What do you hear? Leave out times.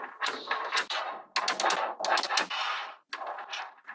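Small magnetic balls rattling and rolling against one another as strips of them are handled and pushed into place, with sharp clicks as balls snap together.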